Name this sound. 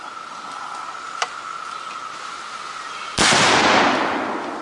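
rifle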